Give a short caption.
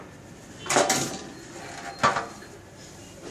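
Plastic parts of an electric grill, its moulded base and legs, being handled and set down on a wooden countertop: a few separate knocks and clatters.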